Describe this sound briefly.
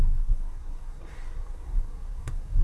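Computer mouse clicking.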